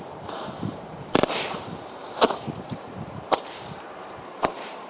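Firework going off in a series of sharp bangs about a second apart. The first is a quick cluster of cracks, followed by four single bangs, the last one weaker.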